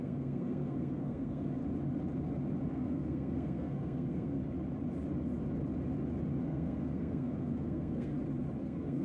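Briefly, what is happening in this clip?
Steady drone inside the cabin of a Boeing 737-800 in flight, the CFM56-7B engines and the airflow over the fuselage heard as an even, deep rumble from a window seat over the wing.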